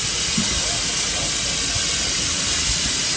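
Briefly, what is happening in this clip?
Isle of Man Railway steam tank locomotive hissing steam steadily as it rolls slowly forward.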